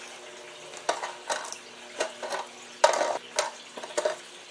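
Hands seating grow sponges into the pod holes of a hydroponic garden's plastic lid: a string of light, irregular plastic taps, scrapes and rustles.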